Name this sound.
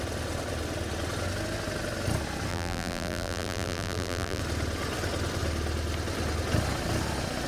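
motorcycle engine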